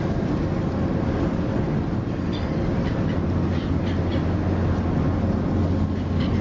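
Car ferry under way: a steady low engine drone with wind and water rushing along the hull. A few faint, short gull calls come through in the middle and near the end.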